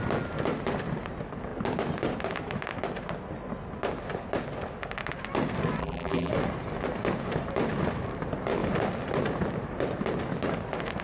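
Aerial fireworks going off: a rapid, uneven run of sharp bangs and pops, several a second, as shells burst overhead.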